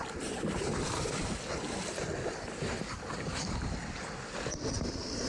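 Wind buffeting the microphone over water sloshing and splashing against a kayak hull, with a few sharp knocks, the loudest about four and a half seconds in.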